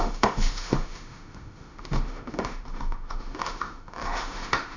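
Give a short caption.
Plastic wrapping on a trading-card box crinkling and tearing as it is stripped off, with irregular rustles and sharp clicks of the box and cards being handled.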